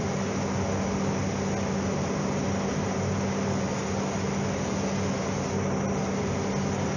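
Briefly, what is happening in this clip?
Paint spray booth in use: a steady rush of air from the booth's ventilation fans and a compressed-air spray gun spraying paint, over a constant low hum.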